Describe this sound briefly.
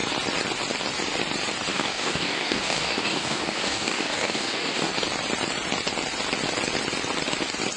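Heavy downpour: a steady, dense hiss of rain.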